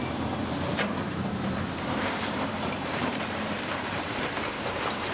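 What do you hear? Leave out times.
Caterpillar 328C hydraulic excavator running while its bucket pushes over a brick masonry tower, bricks and rubble crashing and clattering down onto the debris pile, with several sharp impacts.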